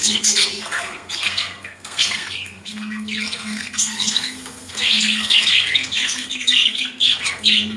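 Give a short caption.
Pet budgerigars and cockatiels chattering and squawking without let-up.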